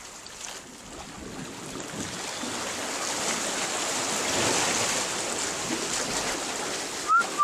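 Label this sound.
water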